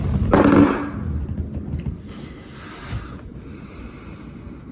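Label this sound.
mallet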